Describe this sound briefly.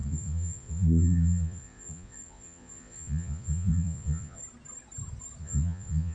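A coin scraping the latex coating off a paper scratch-off lottery ticket on a table, in bursts of rapid rubbing strokes with short pauses.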